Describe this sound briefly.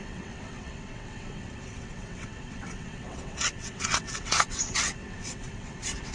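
Two short high bird chirps.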